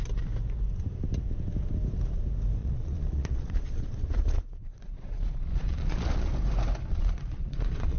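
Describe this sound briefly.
Cabin noise of a car driving on a gravel road: a steady low rumble from tyres and engine, with scattered clicks and knocks.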